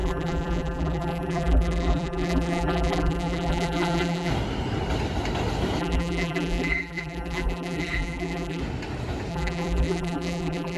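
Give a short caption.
R142 subway train running along the track: steady wheel and rail noise with clatter and faint wheel squeal.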